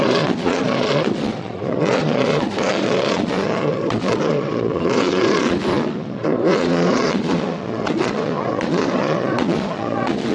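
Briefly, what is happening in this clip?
High-performance car engine held on a two-step launch rev limiter, its exhaust cracking and banging in irregular rapid pops over the droning engine.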